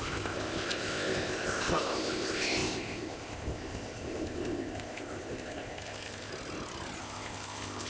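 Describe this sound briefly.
Street traffic with a city bus passing close by.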